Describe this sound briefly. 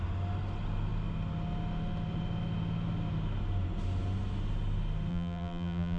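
MaxxForce DT inline-six turbodiesel of a school bus running steadily, its drone shifting in pitch several times as the revs change.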